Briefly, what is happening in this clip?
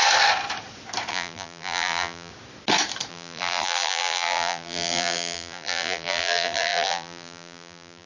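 Crunchy Goldfish-style cheese crackers being chewed in several bouts of crisp, rapid crackling.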